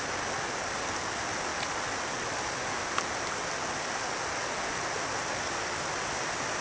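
Steady rush of flowing river water, with one brief click a little over two and a half seconds in.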